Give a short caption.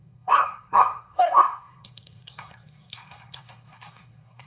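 A small dog barking: three quick barks.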